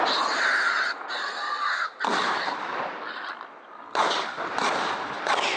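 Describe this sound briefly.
A rapid, irregular volley of about a dozen gunshots, each cracking out and ringing off in an echo, as hunters fire at wild boar breaking from cover.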